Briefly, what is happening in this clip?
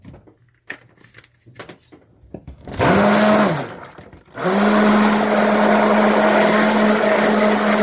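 Stick blender mixing soap batter.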